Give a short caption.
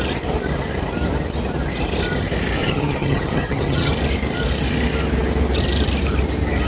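Outdoor birdsong: birds calling, with several short high chirps scattered through, over a steady low rumble.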